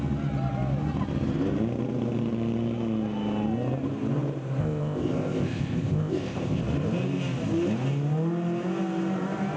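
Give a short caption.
Škoda 120S rally car's four-cylinder engine driven hard, its pitch rising again and again as it accelerates and dropping off between pulls.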